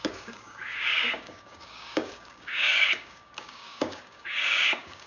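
Hand air pump of a Stuffaloons balloon stuffer being worked, inflating the balloon inside its dome. There are three strokes about two seconds apart, each a click followed by a rush of air.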